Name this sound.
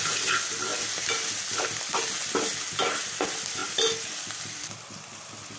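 frying food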